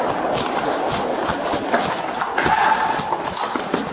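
Running footsteps of a police officer in a chase, quick repeated footfalls on a hard subway floor and stairs, heard from a chest-worn body camera that rubs and jostles against the uniform.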